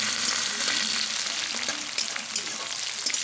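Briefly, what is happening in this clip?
Onion, green chilli, ginger and curry leaves sizzling in hot oil in a metal kadhai while a spatula stirs them. The sizzle slowly fades.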